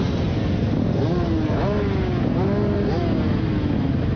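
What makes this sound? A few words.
motorcycle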